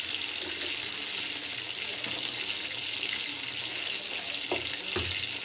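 Chicken 65 pieces deep-frying in hot oil in a kadai: a steady bubbling sizzle as the large pieces cook through. Two brief knocks come about five seconds in.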